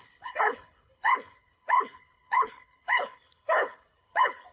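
Doberman puppy barking steadily, eight sharp barks about every 0.6 s, demand-barking at a tennis ball held still across a fence in a bark-on-command training drill.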